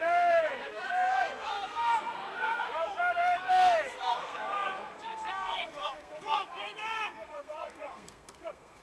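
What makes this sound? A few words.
voices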